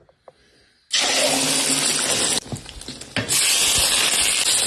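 Beaten egg hitting hot oil in a wok and frying with a loud sizzle. The sizzle starts suddenly about a second in, drops back briefly near the middle, then surges again.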